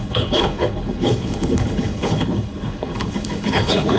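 Small plastic action-figure parts being handled and fitted: a run of irregular light clicks, taps and rubbing.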